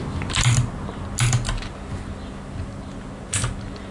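Computer keyboard keys pressed a few times: separate short clicks in small groups, about half a second in, around a second and a half, and near the end.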